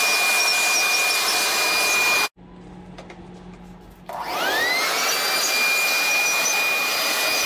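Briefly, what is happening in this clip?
Corded electric leaf blower running with a steady high whine, blowing water off a wet engine block.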